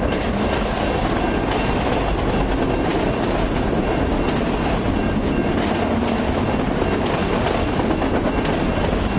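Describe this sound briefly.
Freight train of autorack cars rolling past: a steady rumble of steel wheels on the rails with rapid clicks as the wheels cross rail joints, and a faint high ringing that comes and goes.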